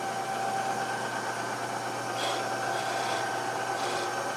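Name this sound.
milling machine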